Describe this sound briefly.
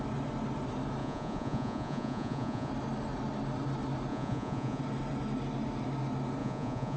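Steady engine and rushing-air noise of an aircraft in flight, heard from inside its cockpit: an unchanging drone with a constant low hum.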